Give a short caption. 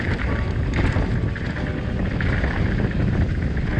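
Rockrider mountain bike riding downhill over a rough trail: tyres rumbling on dirt and rock, with frequent small knocks and rattles from the bike. Steady wind noise buffets the camera microphone.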